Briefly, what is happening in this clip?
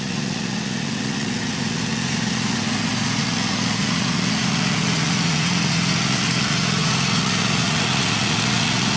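Craftsman DGT6000 garden tractor's Kohler engine running steadily under way, growing louder as it comes close.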